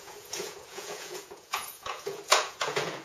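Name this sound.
box handling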